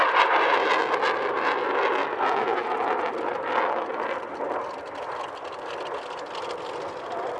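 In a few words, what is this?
aircraft engine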